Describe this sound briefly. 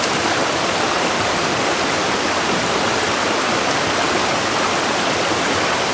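Steady, unbroken rush of water, an even hiss with no pauses or changes.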